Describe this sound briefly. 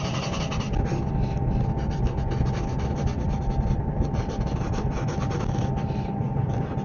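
Marker tip rubbing on sketchbook paper in many short back-and-forth strokes, with brief pauses between strokes, as an area is coloured in.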